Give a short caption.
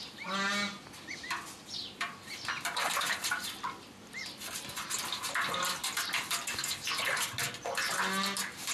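Goslings calling with repeated trilling peeps while they paddle and splash in a shallow metal tub of water.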